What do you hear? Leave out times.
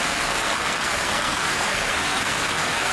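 Steady rush of flowing water from a mountain stream.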